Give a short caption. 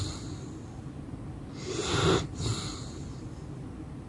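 A sleeping dog breathing slowly and deeply.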